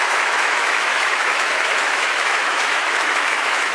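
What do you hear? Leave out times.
Audience applauding steadily.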